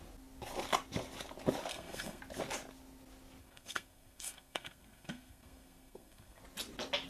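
Light clicks and crinkly rustles of a plastic soda bottle and clothing being handled as it is picked up and drunk from, with a short louder hissing rush near the end.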